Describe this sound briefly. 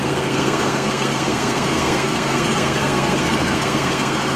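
Light helicopter in flight, heard from inside the cabin: the engine and rotors make a steady, unchanging drone with a constant hum and a wide rushing noise over it.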